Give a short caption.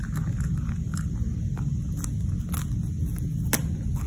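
A cocker spaniel chewing raw napa cabbage.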